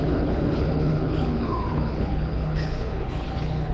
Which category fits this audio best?
Sound effects > Vehicles